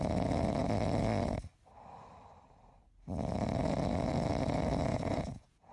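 Sleeping dog snoring: two long, loud snores of about two seconds each, with quieter breathing between them.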